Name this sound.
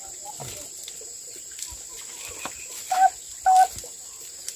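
farm animal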